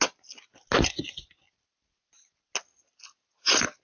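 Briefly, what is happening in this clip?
Close-miked chewing and crunching of crispy Korean fried chicken, a run of crisp bites and chews broken by short pauses, with a few louder knocks.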